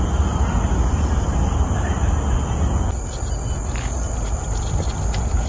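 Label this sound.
insects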